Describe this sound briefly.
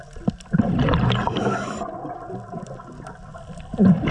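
Scuba diver breathing underwater through a regulator: a bubbling rush of exhaled air.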